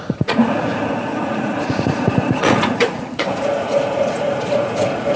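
Sliding blackboard panels being moved up and down in their frame: a rolling rumble with scattered knocks, the loudest about halfway through, and a steady hum in the second half that stops at the end.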